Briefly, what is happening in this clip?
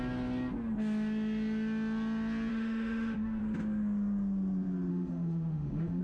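Honda Civic race car's four-cylinder engine heard from inside the stripped cabin, revving hard and climbing in pitch through the gears.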